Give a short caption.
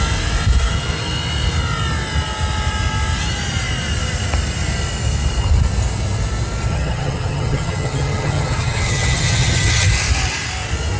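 Small E129 radio-controlled model helicopter in flight: a high motor and rotor whine that rises and falls in pitch as it manoeuvres.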